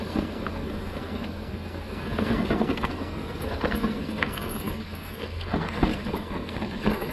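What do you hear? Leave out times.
Mountain bike descending a dirt singletrack.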